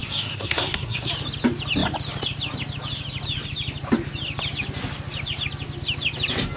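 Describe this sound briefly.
Birds chirping.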